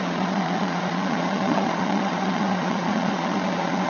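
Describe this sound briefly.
Diesel engine of an L&T Case backhoe loader running steadily at a constant pitch while the backhoe digs rubble.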